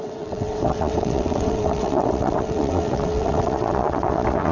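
A sailboat under way with a steady engine drone and wind buffeting the microphone in irregular gusts.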